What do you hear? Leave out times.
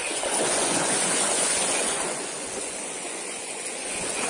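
Waves washing on the estuary shore.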